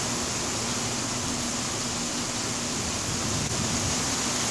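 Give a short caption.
Heavy rain pouring down in a steady hiss.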